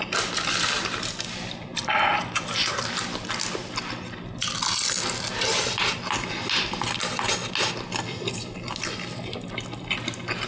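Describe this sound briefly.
Close-miked eating: chewing and crunching of steamed egg and seasoned laver, with many short clicks of a spoon against an earthenware pot, in scattered bursts.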